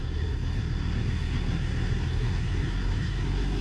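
BMW R1200RS flat-twin (boxer) motorcycle engine running at a steady speed while riding, a constant low hum with an even rush of wind and road noise over it.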